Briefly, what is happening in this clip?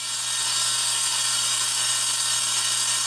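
Table saw switched on.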